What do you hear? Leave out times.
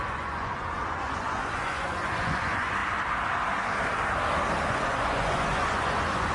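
Jet engines of a twin-engine narrow-body airliner on final approach and touchdown: a steady rushing noise.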